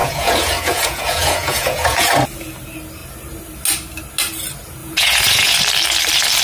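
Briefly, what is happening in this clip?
Besan (gram flour) roasting in ghee in a pan, stirred and scraped with a spoon as it sizzles.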